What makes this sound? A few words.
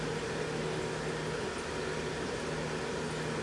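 machine hum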